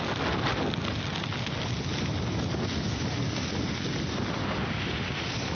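Strong wind buffeting the microphone, with rough surf breaking on the beach underneath: a steady, loud rush of noise.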